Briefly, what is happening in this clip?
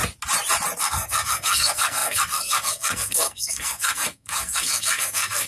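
Small hand file rasping back and forth across the tip of a thin metal wire for an eel hook, which rests on a wooden block, in a long run of quick strokes.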